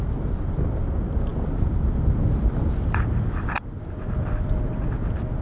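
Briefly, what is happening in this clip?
Steady low rushing of wind over the microphone during paraglider flight, with a few short clicks.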